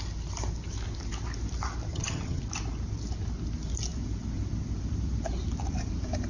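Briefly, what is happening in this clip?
Bernese mountain dog biting and chewing at an ice cream bar held out on its stick: a string of irregular short clicks and crunches over a steady low hum.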